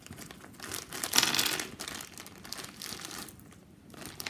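Thin plastic packaging crinkling as it is crumpled and opened by hand: a red wrapper and a small clear plastic bag of toy parts. It comes in irregular bursts, loudest about one and a half seconds in, then fainter.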